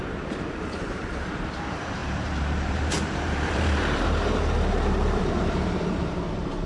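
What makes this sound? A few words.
vehicle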